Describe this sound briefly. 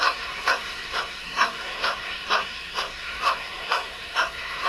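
Model steam locomotive, Yosemite Valley 2-6-0 #29.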